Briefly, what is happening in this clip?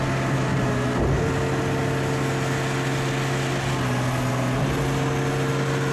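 Engine running steadily to drive a hydraulic system, its note shifting several times as the valves are worked and the hydraulic cylinder lifts and lowers the machine's steel hopper.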